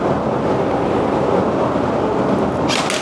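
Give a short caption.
Airsoft guns firing.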